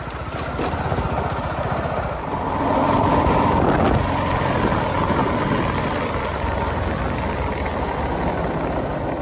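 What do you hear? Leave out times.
Motorcycle engine running while riding.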